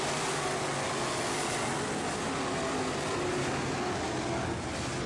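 Several race car engines running at speed on an oval track, a loud steady drone with more than one engine pitch layered together.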